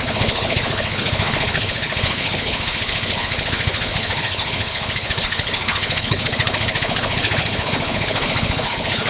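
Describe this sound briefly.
Band sawmill running steadily while a log is fed through its blade, a continuous machine noise with a fast, even chatter underneath.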